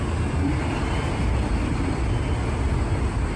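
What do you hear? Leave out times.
Steady low rumble of a vehicle running.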